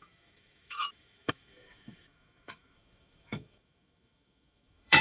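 Light knocks and clicks, one every second or so, as food and a plastic tub are handled at a nonstick frying pan, over a faint steady hiss. A louder, brief clatter comes near the end.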